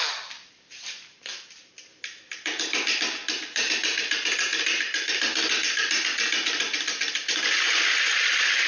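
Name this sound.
power drill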